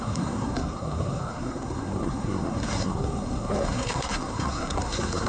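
Steady low rumble aboard a fishing boat on choppy open water, with a few short clicks about three and a half seconds in.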